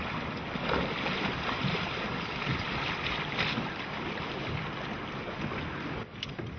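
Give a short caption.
Steady rush of river water with wind on the microphone.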